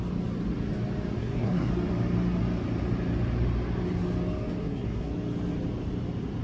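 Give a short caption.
Steady low hum inside a high-speed train carriage, with a few even low tones over a soft background rush.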